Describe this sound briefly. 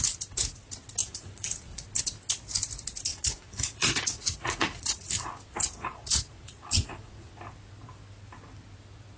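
Small magnetic balls clicking sharply as they snap together and are pressed into rows by hand, in irregular runs of quick ticks.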